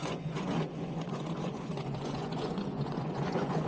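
Steady mechanical whirring and rumble of a car elevator lifting a car, growing gradually louder.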